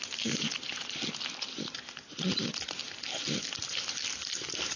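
A porcupine mumbling to itself while eating: several short, low grunting mumbles, with a steady run of small crunching clicks as it chews seeds and nuts.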